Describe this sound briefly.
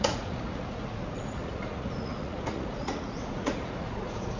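Railway coaches rolling slowly during shunting, giving a handful of sharp, irregular clicks and knocks from wheels and running gear over a low steady rumble.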